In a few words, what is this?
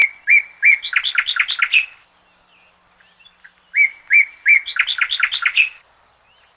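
bird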